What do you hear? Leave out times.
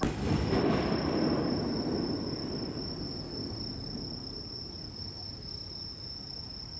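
Aerial fireworks shells bursting.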